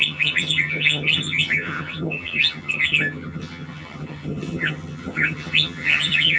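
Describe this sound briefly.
Red-whiskered bulbuls calling, a run of short, quick chirping notes repeated throughout, over a low background rumble.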